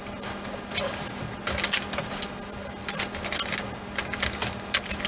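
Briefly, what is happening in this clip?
Light, irregular clicks and taps of small balsa and plywood kit parts being handled and fitted into a model aircraft wing frame.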